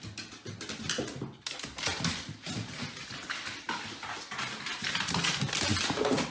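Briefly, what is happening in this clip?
A dog's claws clicking and paws knocking on hardwood stairs as it goes down, in quick, irregular steps.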